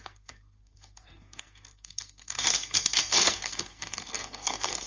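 Clear plastic wrapping on a book being opened: a few light taps and rustles, then from about halfway in, loud crinkling as the plastic is torn open and pulled off.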